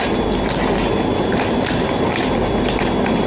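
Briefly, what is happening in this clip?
Eating sounds: a spoon scooping mashed potato from a small cup, making a scattering of short, sharp clicks and scrapes against the cup.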